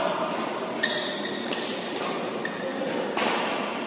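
Badminton racket strikes on a shuttlecock during a rally, three sharp cracks: about a second in, again shortly after, and a louder one near the end that rings briefly in the hall. A short high squeak comes just after the first strike.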